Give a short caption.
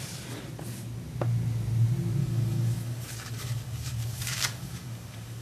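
A smartphone and its packaging being handled: scattered sharp clicks and taps.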